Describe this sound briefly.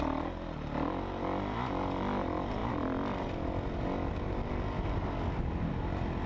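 Dirt bike engine racing round a motocross track, heard close from an on-bike camera, its pitch climbing and dropping over and over as the rider accelerates, shifts and backs off.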